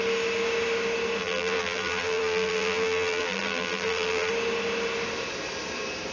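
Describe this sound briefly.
Jet airliner engines running, a steady rumble with a whining tone.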